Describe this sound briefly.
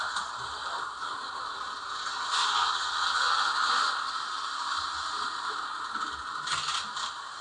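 HO-scale slot car's tiny electric motor and gears whining steadily as it laps the plastic track, louder and softer as it speeds up and slows down, with a few sharp clicks along the way. The car is one the owner finds not very smooth and in need of work.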